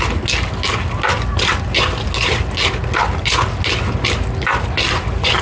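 Pink plastic spoon stirring and tossing a wet chopped salad in an earthenware mortar: repeated swishing, scraping strokes, two to three a second.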